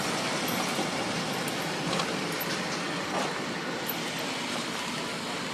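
Steady rumble of a vehicle driving over a rough dirt road, heard from inside the cabin: engine and tyre noise, with a couple of faint clicks or rattles.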